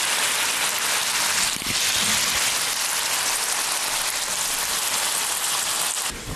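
Ground chorizo sizzling and popping in a hot frying pan, picked up close with a steady, dense crackle. About six seconds in it cuts off and gives way to a quick series of loud, close noises a few times a second.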